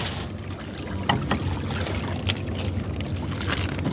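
A gill net being hauled by hand into a small boat, with water splashing and dripping off the net and a few light knocks, over a steady low hum.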